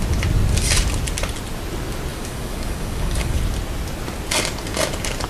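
Foil wrapper of a Topps baseball card pack crinkling as it is torn open and pulled apart, in short faint rustles about a second in and again near the end.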